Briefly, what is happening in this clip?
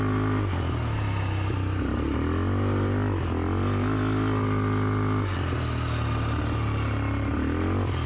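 ATV engine running with repeated revs rising and falling.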